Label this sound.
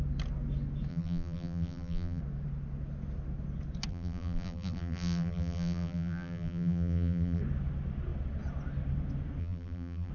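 motor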